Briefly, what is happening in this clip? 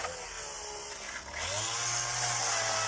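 Petrol chainsaw cutting the boards of wooden pallet crates. Its engine revs up and drops back again and again as it goes into and out of each cut.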